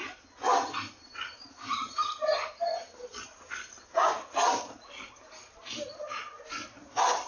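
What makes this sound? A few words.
dog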